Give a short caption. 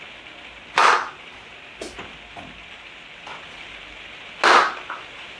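Light, sharp taps and clicks at irregular intervals, about fifteen in all and several in close pairs, over a faint steady hiss.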